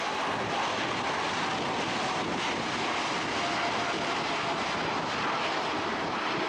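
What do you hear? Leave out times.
Boeing 747-8's four GEnx jet engines at takeoff thrust as it lifts off and climbs, a loud, steady roar with a faint whine that slowly falls in pitch.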